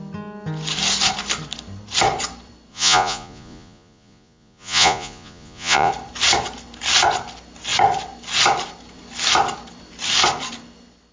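A 52100-steel nakiri knife slicing through a cabbage wedge onto an end-grain wooden cutting board: a crisp crunch and knock on each stroke, about a dozen strokes, with a brief pause about three and a half seconds in and then a steady pace of a little over one stroke a second.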